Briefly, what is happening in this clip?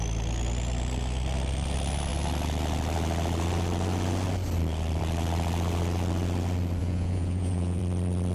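John Deere 6930's six-cylinder turbo diesel engine running steadily under way. The engine note shifts pitch several times, and a thin high turbo whistle rises and falls with it.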